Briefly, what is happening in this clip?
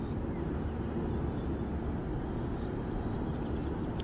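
Wind buffeting the microphone: a steady low rumble, with a few faint clicks.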